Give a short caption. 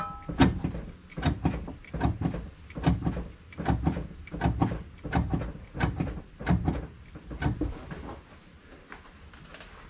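Brake pedal of a 2013 Ford Fusion being pumped.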